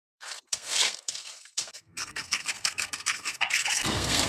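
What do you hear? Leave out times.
Rough scraping and scratching in short, irregular strokes, the sound of hand work with cement mortar.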